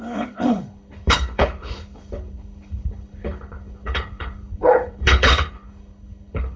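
Sharp metallic clanks and knocks from work on a steel tractor wheel rim and tyre, a dozen or so irregular strikes, mixed with a few calls from an animal.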